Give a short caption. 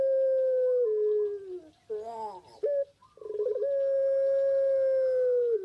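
Caged Barbary dove of the puter pelung type cooing loudly.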